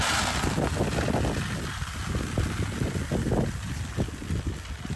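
Livestock feed pouring from a gravity feed bin's chute into a plastic bucket. It is a steady rushing hiss that starts abruptly and is loudest at first, and it stops near the end with a click.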